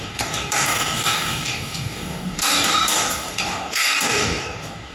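Metal clanks and clinks from a gym cable machine being set up: the pulley pin and carriage are adjusted and an EZ-curl bar attachment is hooked onto the cable. There are about four sharp clanks, the loudest about two and a half and four seconds in, and one of them rings briefly.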